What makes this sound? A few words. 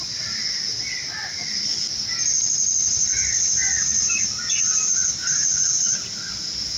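birds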